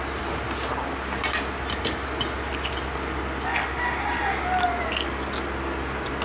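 A rooster crows once, about three and a half seconds in, lasting just over a second. Short clicks and smacks of eating by hand come before it.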